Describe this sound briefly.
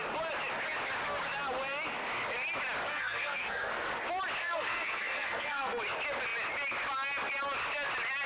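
CB radio receiver playing garbled, overlapping voices from other stations over heavy static, none of it clearly intelligible.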